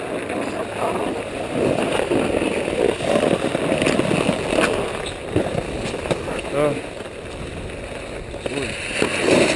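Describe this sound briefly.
Wind rushing over an action camera's microphone and skis running on packed snow during a downhill run.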